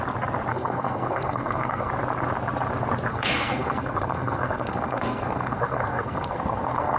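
Stew bubbling steadily in a cauldron, with scattered small pops and crackles of a wood fire; one sharper, louder pop about three seconds in.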